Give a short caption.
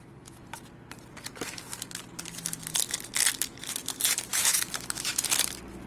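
Foil wrapper of a trading-card pack being torn open and crumpled by hand.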